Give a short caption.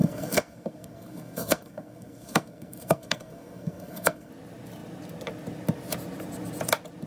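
Knife cutting a carrot.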